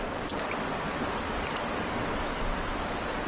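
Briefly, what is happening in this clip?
Water splashing and sloshing in a plastic bucket as a hooked fish is held and unhooked with pliers, with a few short sharp splashes and clicks over a steady watery hiss.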